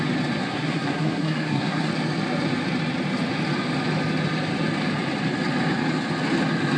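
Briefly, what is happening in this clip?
A tugboat's diesel engine running steadily under load as it pushes a barge.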